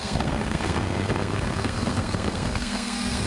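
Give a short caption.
Multirotor drone's electric motors and propellers whining steadily, heard from a camera mounted on the drone. The pitch wavers slightly as the motors speed up and slow down in flight.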